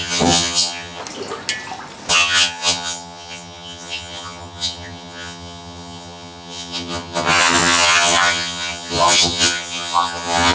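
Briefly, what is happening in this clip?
Water splashing in a plastic tub as an albino saltwater crocodile seizes and thrashes a piece of meat, in several bursts with sharp clicks between.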